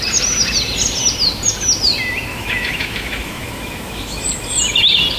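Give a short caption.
Wild birds singing in the early morning.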